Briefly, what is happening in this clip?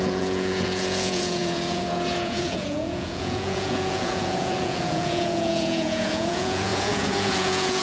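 Jet sprint boat engine running hard at high revs.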